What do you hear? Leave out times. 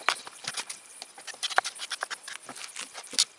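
Kitchen knife chopping cucumber and tomato on a bamboo cutting board: irregular sharp taps of the blade on the wood, with a few denser bursts of scraping and cutting. A faint steady high whine runs under it.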